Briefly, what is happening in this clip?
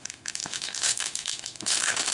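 Foil wrapper of a Topps Merlin Chrome trading-card pack crinkling and tearing as it is ripped open by hand.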